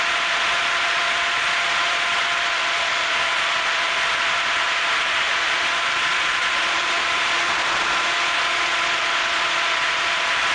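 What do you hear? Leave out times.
Electric motor and propeller of a HobbyZone Super Cub RC plane in steady cruise, heard from an onboard camera: a constant whine of several tones over a strong rush of wind and propeller air. The pitch drifts only a little.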